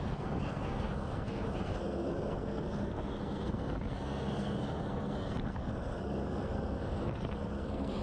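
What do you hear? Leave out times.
Airbus H125 helicopter hovering overhead, heard from a camera on the long-line hook beneath it: a loud, steady rotor and engine sound with rotor-wash wind buffeting the microphone.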